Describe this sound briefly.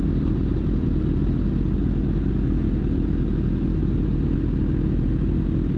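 Honda CBR1000RR inline-four through an Arrow exhaust, running at low, steady revs.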